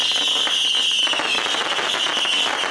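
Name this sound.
firework battery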